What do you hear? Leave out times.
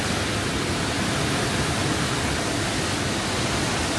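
Steady rush of the Låtefossen twin waterfall, close by and heard through an open vehicle window.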